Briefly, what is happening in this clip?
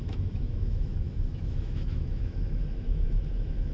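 Steady low road and engine rumble inside a moving car's cabin, with a few faint ticks.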